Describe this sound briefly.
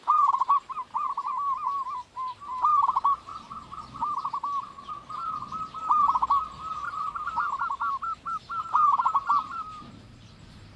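Zebra dove (perkutut) cooing in repeated bouts of rapid staccato notes, with a short low note between the early bouts.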